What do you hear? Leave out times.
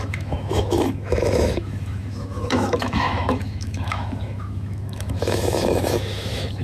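Close-up eating sounds: metal spoons clicking and scraping in bowls, with chewing and a couple of longer slurps of hot pot soup at irregular moments.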